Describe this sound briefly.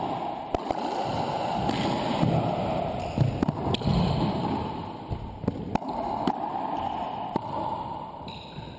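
Racquetball rally in an enclosed court: repeated sharp cracks of the ball off the racquets and walls.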